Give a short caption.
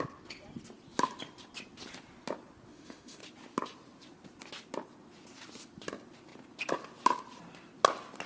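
Pickleball rally.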